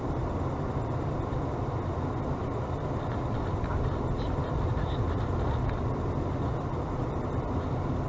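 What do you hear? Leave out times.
Steady rumble of a car driving on a snowy road, heard from a dashcam inside the car: engine and tyre noise.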